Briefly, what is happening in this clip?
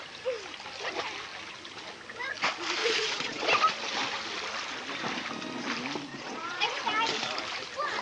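Water splashing continuously as children play in a swimming pool, mixed with children's high voices calling out.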